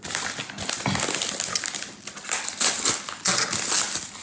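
Crinkling and rustling of a cardboard mailer being handled and opened, irregular scrapes and crackles with a few sharper ones near the end.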